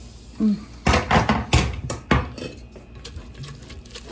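Wooden spoon knocking several times against the side of a steel pressure-cooker pot, then stirring thick cooked whole green moong dal more quietly. The knocks come in a quick cluster between about one and two and a half seconds in.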